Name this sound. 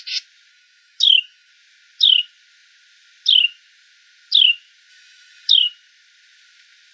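animal call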